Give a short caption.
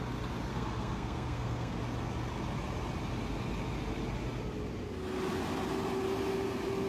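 Diesel engines of fire trucks running as the trucks drive slowly past.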